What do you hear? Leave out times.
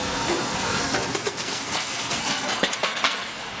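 Machinery on a sheet-metal tank production line running.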